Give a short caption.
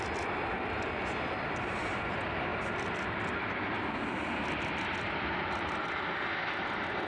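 Jet airliner engines at takeoff power, a steady loud roar.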